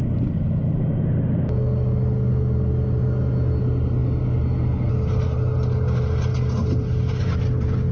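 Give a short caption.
Tank engine running loud and steady with a low hum, broken by a few sharp cracks of the main gun firing, picked up close by a camera mounted on the turret.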